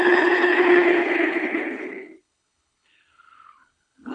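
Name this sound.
whistle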